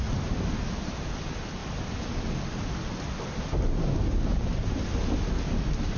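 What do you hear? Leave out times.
Rain pouring down.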